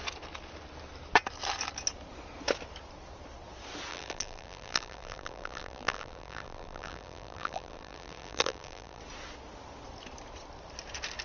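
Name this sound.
dog bowl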